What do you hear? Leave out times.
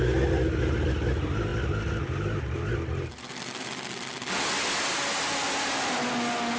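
Drag racing motorcycle engines.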